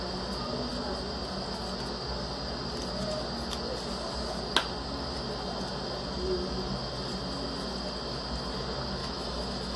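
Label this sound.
background noise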